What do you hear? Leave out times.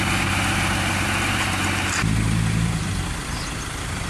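Isuzu Deca FXZ360 dump truck's diesel engine running steadily at a low pitch.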